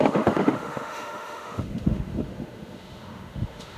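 A loud, crackly burst with a steady whistling tone lasting under two seconds, then an abrupt switch to a low rumble from an armoured police vehicle's engine, with wind buffeting the microphone.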